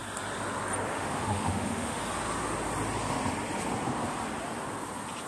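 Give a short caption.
A van driving past on the road.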